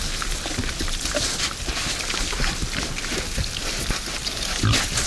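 A group of wild boars feeding at a bait site: steady rustling, rooting and chewing sounds from the animals. About five seconds in there is one short, sudden, louder noise.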